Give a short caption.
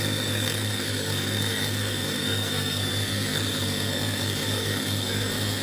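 A multirotor drone's motors and propellers running, heard through its own onboard microphone as a steady loud buzz with a high whine.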